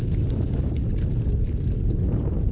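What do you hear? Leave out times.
Steady low rumble of wind buffeting the microphone, mixed with road-bike tyres rolling over a rough gravel lane.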